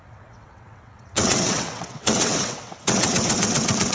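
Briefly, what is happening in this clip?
SKS Paratrooper semi-automatic rifle in 7.62×39 being bump fired.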